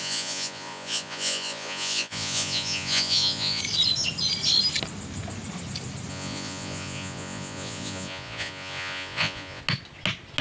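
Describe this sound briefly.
A hammer driving small wooden stakes into the ground.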